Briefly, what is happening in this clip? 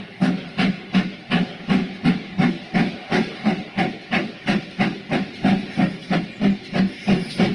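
Steam locomotive working past.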